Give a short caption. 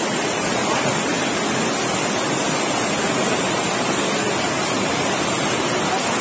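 Loud, steady rush of a waterfall and a stream in flood, swollen by cyclone rains, pouring through a rocky gorge.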